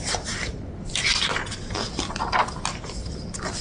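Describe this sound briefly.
A page of a thick textbook being turned by hand.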